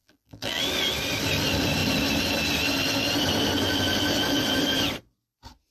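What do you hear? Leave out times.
Cordless 20-volt drill turning a 40 mm metal hole saw against wood boards.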